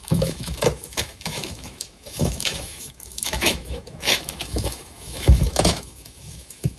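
Large cardboard box being opened: the lid scraping and rubbing against the box walls as it is lifted off, in irregular rustles, with a heavier thump a little past halfway.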